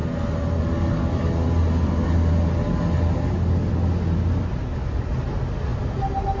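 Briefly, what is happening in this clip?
Box truck driving, heard from inside the cab.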